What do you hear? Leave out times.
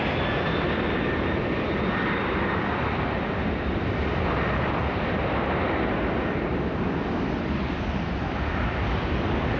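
Boeing 747 freighter's four jet engines spooling up for takeoff.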